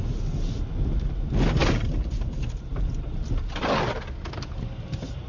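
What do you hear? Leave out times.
A Ford F-350's 6.7-litre Power Stroke V8 turbo-diesel running with a steady low rumble. About five brief, louder noises rise over it, spread through the stretch.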